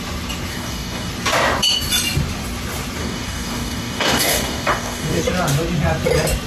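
Cutlery and dishes clinking and scraping as people eat at a table: a few sharp clinks, one ringing briefly, about one and a half seconds in, more clatter about three and a half seconds in, then lighter clatter.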